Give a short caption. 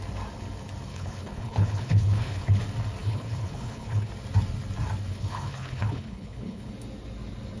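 Egg whites sizzling in a nonstick frying pan while a wooden spatula taps and scrapes the pan as the whites are stirred.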